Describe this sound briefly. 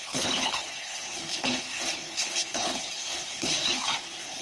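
A flat metal spatula scraping and turning cauliflower florets around a kadai in irregular strokes, over a steady sizzle of the florets frying in oil with spice powders.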